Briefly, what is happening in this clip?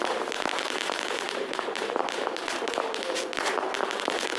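Fireworks going off without a break: dense, rapid cracks and crackling pops one after another.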